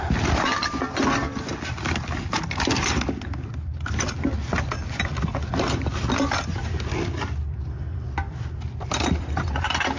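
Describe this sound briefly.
Hands rummaging through a box of junk: glass bottles clinking and knocking together amid plastic and paper rustling, in bursts of rapid clinks.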